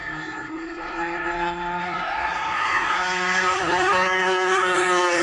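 Engine of a Factor 3D radio-control aerobatic plane in flight, growing louder and creeping up in pitch as it comes closer, then dropping in pitch as it passes overhead near the end.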